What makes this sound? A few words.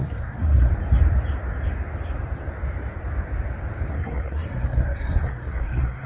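songbird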